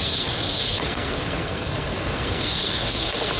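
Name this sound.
insect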